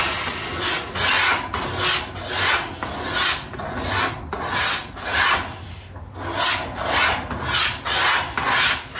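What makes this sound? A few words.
knife strop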